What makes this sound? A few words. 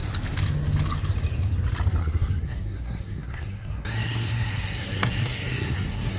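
pouring liquid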